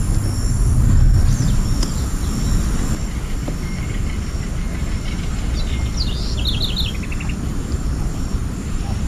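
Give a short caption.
Outdoor ambience.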